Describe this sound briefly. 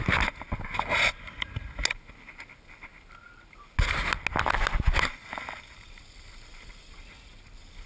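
Bursts of rustling and rubbing right against the camera's microphone as a hand handles the camera.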